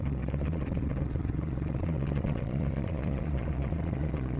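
A motorcycle engine running steadily, with a fast even pulse.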